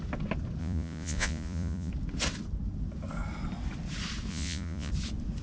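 Steady low rumble of distant highway traffic, with soft rustling and a few sharp clicks close by.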